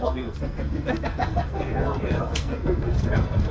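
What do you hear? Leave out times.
Indistinct voices of a small group of people talking over a steady low rumble, with sharp clicks now and then.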